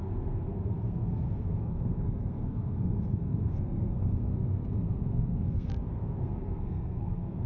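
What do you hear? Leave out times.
Steady low rumble of a car driving along a road, tyre and engine noise heard from inside the cabin.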